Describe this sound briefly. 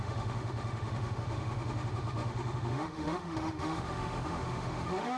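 Mazda RX-7 race car's 13B rotary engine heard from inside the cabin.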